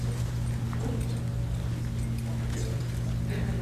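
Steady low electrical hum of the hall's sound system, with faint murmured voices in the background and scattered light knocks of footsteps on a hard floor.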